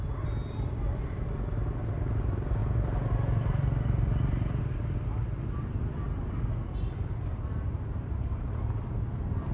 Soundscapes > Urban
Giao Thông Tại Góc Chợ Châu Thành - Market Trafic - Trafico De Mercado
Trafic sound in Chợ Châu Thành. Record use iPhone 7 Plus smart phone 2025.11.20 16:56
motorcycle, trafico, motor, trafic, road, car